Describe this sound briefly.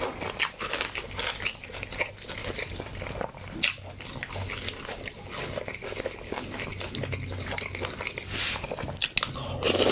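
Close-miked eating of crispy fried honey-glazed chicken drumsticks: dense, irregular crunching, biting and chewing.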